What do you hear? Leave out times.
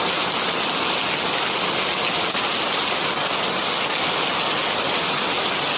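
Steady rain falling on tree leaves, an even hiss of many drops that does not change.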